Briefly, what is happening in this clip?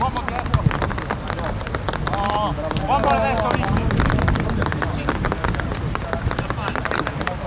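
Live pitch sound of an amateur football match: players shouting to one another a few times, over a steady patter of running footsteps on artificial turf.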